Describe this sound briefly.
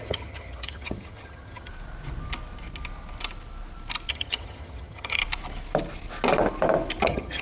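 Wooden wall-hanging frame knocking and clicking against the wall and its metal hanging hooks as it is lifted into place by hand.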